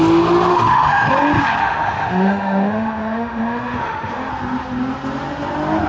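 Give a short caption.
V6 drift car's engine revving hard with its rear tyres squealing and skidding through a slide, the engine note rising and falling.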